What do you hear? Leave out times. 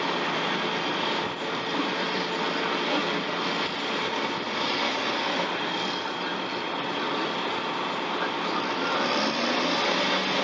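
Caterpillar D6T bulldozer's diesel engine running under work while it moves through mud.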